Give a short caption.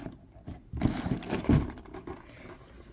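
Cardboard model-kit box being handled as its lid is slid back on and pressed down.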